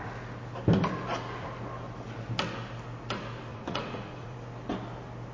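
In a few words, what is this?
painting tools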